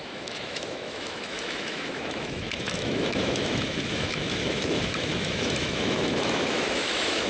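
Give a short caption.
Skis scraping and hissing over packed snow on a fast descent, with wind rushing over the camera's microphone.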